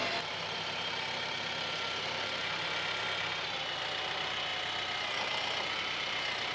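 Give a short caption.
TYM 754 tractor's diesel engine running while its front-loader grapple lifts and carries a large log; the engine note and level shift abruptly several times.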